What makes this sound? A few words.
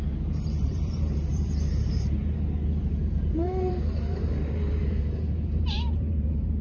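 cat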